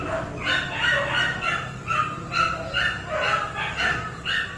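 A rapid run of short, high animal calls, about three a second, keeping up without a break.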